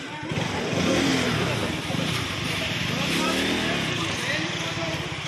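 KTM RC 200's single-cylinder engine running as the motorcycle is ridden, the revs rising and falling twice.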